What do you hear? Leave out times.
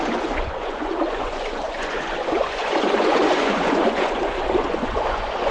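River water flowing, a steady rushing noise that swells and eases, with a few brief sharp sounds scattered through it.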